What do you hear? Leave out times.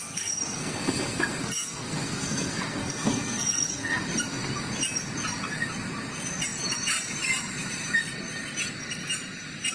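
A pair of small Bagnall 0-4-0 saddle tank steam locomotives working a train of steel open wagons.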